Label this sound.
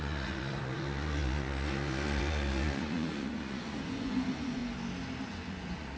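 cat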